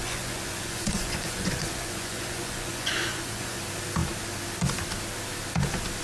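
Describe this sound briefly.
Computer keyboard keystrokes and mouse clicks: faint, irregularly spaced single clicks as numbers are typed into spreadsheet cells.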